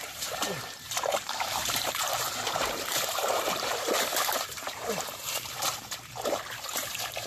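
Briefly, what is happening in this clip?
Shallow muddy water splashing and sloshing as bare feet step through it and hands grope in the mud for fish, in irregular small splashes and trickles.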